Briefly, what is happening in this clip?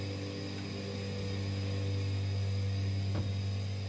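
CNC machining centre running idle.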